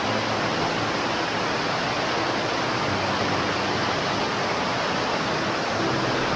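Water rushing down a rocky stream below a waterfall: a steady, even rush. Near the end the sound suddenly turns duller and a little softer.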